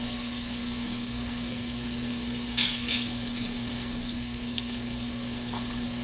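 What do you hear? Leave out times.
Shallots and garlic sizzling steadily in oil in an enamelled cast-iron Dutch oven, over a steady low hum. A few light clicks and knocks as jars and cans are handled.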